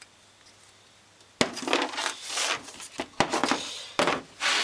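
Small metal parts of a dismantled starter solenoid being handled and set down on a workbench. A sharp click comes about one and a half seconds in, then a run of scraping, rubbing and knocking clatters.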